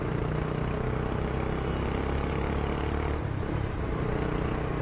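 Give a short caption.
Sport motorcycle engine running steadily while riding in slow city traffic, under a continuous rush of road noise.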